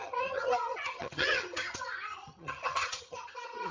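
Young children squealing and chattering excitedly, with scattered sharp pops and crackles of bubble wrap being stepped on.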